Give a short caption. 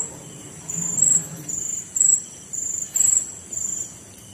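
Night insects.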